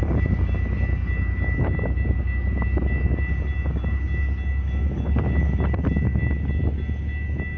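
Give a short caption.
Metrolink bilevel passenger cars roll over the grade crossing with a low rumble and wheel clatter that fades as the train pulls away.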